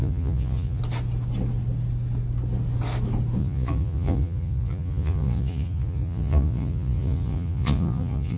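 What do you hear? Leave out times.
Chevrolet S10 spare-tire winch being cranked with its rod to hoist the spare up under the bed: scattered metallic clicks and clinks at irregular intervals, over a steady low hum.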